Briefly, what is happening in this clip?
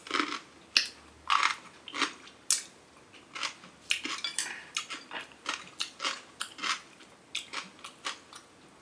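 Close-miked eating: a person chewing and biting crunchy food, a long irregular run of crisp crunches and clicks.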